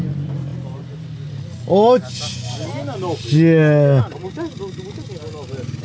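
ATV engine idling steadily through an aftermarket slip-on exhaust, run without its dB killer. Two loud shouts cut over it, a short one about two seconds in and a longer one just before the middle.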